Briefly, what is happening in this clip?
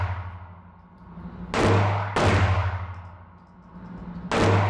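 Semi-automatic pistol fired in an indoor shooting range.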